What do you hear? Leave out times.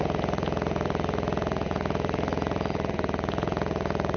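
A sport ATV's single-cylinder four-stroke engine, heard close up from the quad carrying the camera.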